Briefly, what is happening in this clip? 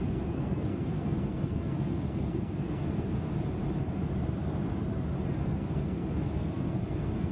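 Cabin noise inside a Boeing 747-400 on its approach: a loud, steady low rumble of engines and airflow, with a few faint steady tones above it.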